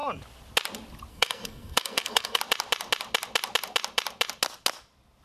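Compressed-air pepperball launcher firing: a few single shots, then a fast string of about seven shots a second that stops about four and a half seconds in.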